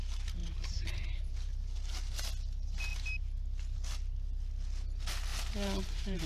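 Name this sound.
pinpointer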